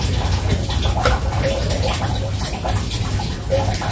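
Water trickling, over a steady low rumble and scattered light clicks.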